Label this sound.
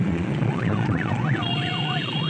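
siren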